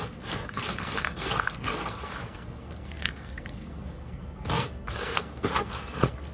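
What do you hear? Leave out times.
Hands scooping and dropping loose potting mix into a plastic pot: irregular crunching and rustling of soil, with a few sharp knocks against the plastic.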